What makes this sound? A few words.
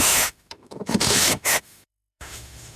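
cordless drill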